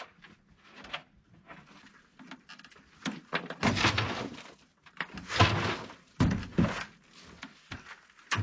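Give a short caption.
Soil mix for a rammed-earth wall tipped from a plastic bucket into wooden formwork: irregular rushes of pouring and scraping earth, broken by thunks of the bucket and boots against the wooden form.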